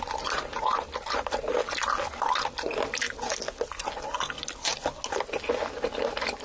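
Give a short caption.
Close-miked ASMR eating sounds of spicy sauce-coated chicken feet being bitten, chewed and sucked: a dense run of wet mouth clicks and smacks.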